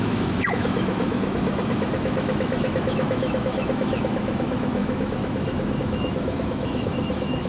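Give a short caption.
Road traffic going by: a steady rumble of cars and engines.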